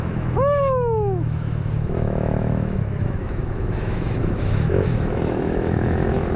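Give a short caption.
Kawasaki Z125's single-cylinder engine through an aftermarket full exhaust, riding and changing gear. The engine pitch climbs under throttle and drops at shifts, with road and wind noise.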